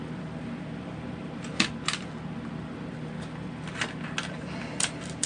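Small kit parts clicking and clinking against a glass dish as they are picked out by hand: two clicks about one and a half seconds in, then a quicker run of clicks near the end. A low steady hum lies underneath.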